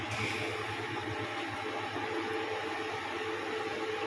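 Steady background hum and rumble with faint pitched tones and no distinct events.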